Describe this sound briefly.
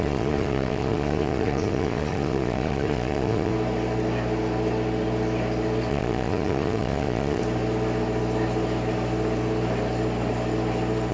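Steady mechanical hum of a small motor running, several fixed tones over a low drone with no change in level.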